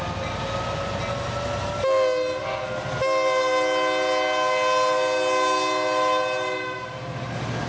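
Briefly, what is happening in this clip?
Diesel locomotive horn sounding the grade-crossing pattern of long, long, short, long over the low drone of the locomotive passing. After the horn, the empty coal hopper cars roll by with a steady rumble.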